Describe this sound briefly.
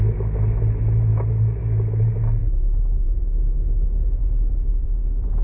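Jeep Cherokee driving slowly over a rough gravel track: a steady low engine rumble.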